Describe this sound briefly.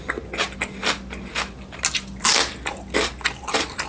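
Raw celery stalk being bitten and chewed: a steady run of crisp crunching.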